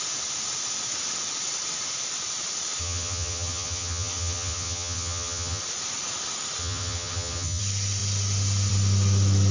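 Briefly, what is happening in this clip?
Air hissing steadily out of a mini-truck tyre's open valve as the tyre is deflated.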